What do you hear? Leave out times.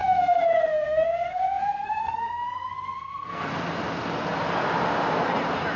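A brief screech.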